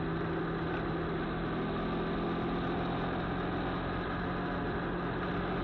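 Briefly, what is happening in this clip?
CFMoto 650MT motorcycle's parallel-twin engine running at a steady road pace, heard through a bike-mounted camera with heavy wind rush.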